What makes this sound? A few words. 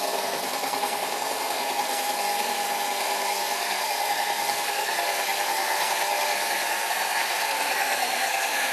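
core drill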